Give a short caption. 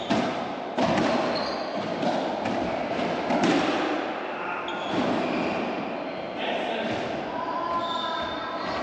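Racquetball rally: a string of sharp, irregularly spaced hits as racquets strike the ball and the ball bangs off the court walls.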